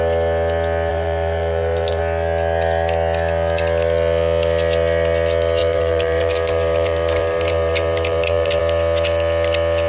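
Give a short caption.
A loud, steady machine hum made of several held tones, unchanging throughout.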